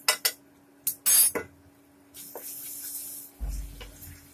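A spatula scraping and knocking against an aluminium kadhai as spiced green peas are stirred, followed by a hissing sizzle from the pan for about a second, then a low thud near the end as the pan shifts. A faint steady hum runs underneath.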